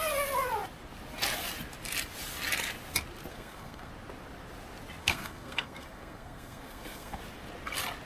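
Camp gear being handled: rustling fabric and a few sharp clicks as a folding camp chair is lifted and set down. This follows a short whining call that rises and then falls in pitch at the very start.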